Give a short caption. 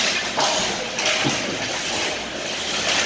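Ice hockey play on the rink: skate blades scraping and hissing on the ice, with several sharp scrapes and clacks of sticks and puck spread through.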